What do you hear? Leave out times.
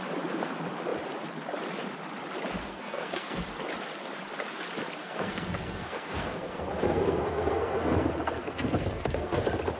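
Water splashing and sloshing around a kayak on the river, with irregular small splashes, and wind buffeting the microphone.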